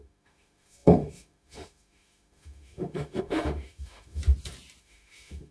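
A glue stick rubbed over folded paper, with paper handled on a tabletop: scratchy rubbing strokes, a sharp knock about half a second in and another thump a little later.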